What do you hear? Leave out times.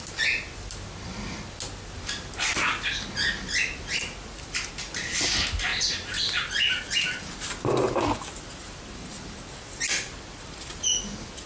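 Sparse small clicks, crinkles and light squeaky scrapes from hands handling a lightweight indoor model airplane as its film-covered wing and tail are fitted onto the stick fuselage.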